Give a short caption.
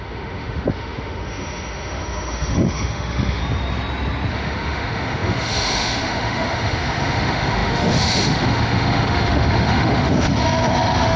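Diesel freight locomotive approaching and passing.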